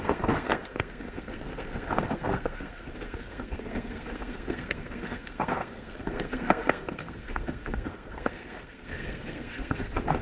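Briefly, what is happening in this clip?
Downhill mountain bike ridden fast over rough dirt trail: steady tyre and wind rumble with frequent rattling and sharp knocks from the bike as it hits roots and rocks.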